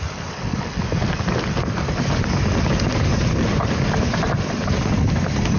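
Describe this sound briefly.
A steel hardtail mountain bike rolling fast over rough, rocky singletrack, with scattered clicks and rattles from the bike and wind buffeting the microphone.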